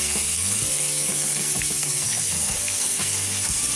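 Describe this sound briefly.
Taro stalks frying in hot oil in a wok, a steady sizzling hiss as more pieces are dropped in and sautéed with garlic and onion.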